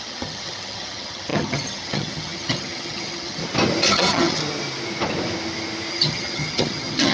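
Injection moulding machine cycling a lamp-lens mould: sharp metal clunks and clicks as the mould plates open and close, loudest in a quick cluster about three and a half seconds in and again near the end, over a steady machine hum that sets in about halfway.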